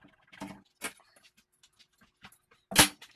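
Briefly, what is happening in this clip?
Intermittent workshop handling noises from TV parts being reassembled: sharp clicks and knocks of metal parts and screws, with short squeaky rubbing patches between them.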